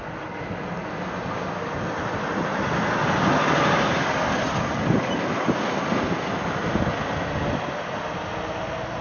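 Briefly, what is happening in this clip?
Truck driving past.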